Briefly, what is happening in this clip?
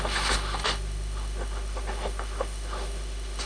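Plastic Beyblade tops and parts being handled off-camera.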